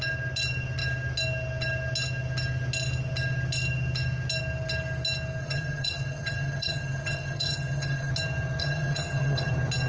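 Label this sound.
crossing bell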